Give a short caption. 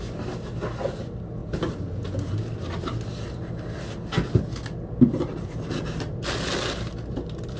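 Cardboard shipping box being opened and the plastic packing inside handled, rustling in irregular bursts.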